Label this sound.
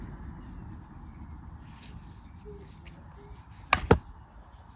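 scissors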